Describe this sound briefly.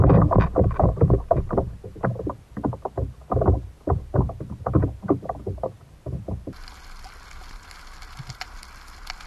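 Water splashing and knocking against a Galaxy Kayaks Alboran FX sit-on-top kayak as a spearfisher in long fins slides off it into the sea.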